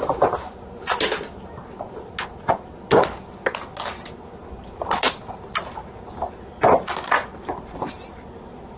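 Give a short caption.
Kittens racing about at play, their paws and claws making scattered light clicks and taps on the floor at irregular intervals, some coming in quick clusters.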